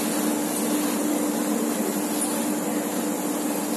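Steady drone of industrial machinery at a big-bag filling station, an even hiss with a constant low hum under it.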